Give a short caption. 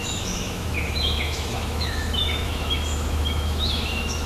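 Birds singing and chirping, many short calls and trills one after another, over a steady low background noise.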